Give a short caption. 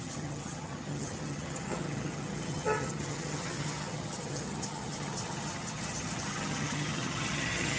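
Thin clear plastic wrapping rustling and crinkling as it is pulled off a new kids' bicycle and its wheel. Road traffic rumbles underneath.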